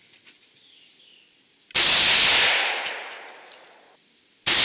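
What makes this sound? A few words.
rifle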